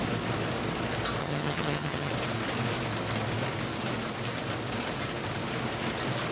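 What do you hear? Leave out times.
Heavy thunderstorm rain pouring steadily onto roofs and the ground.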